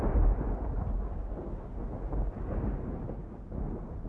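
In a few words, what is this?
rumble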